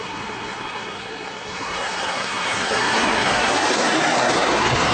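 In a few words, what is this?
waves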